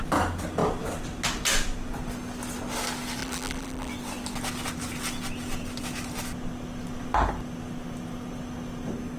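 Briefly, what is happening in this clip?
Scattered kitchen clicks and knocks.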